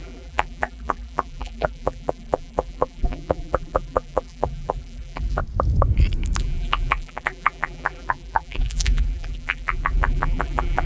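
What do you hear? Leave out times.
Tongue clicking close up on a condenser microphone.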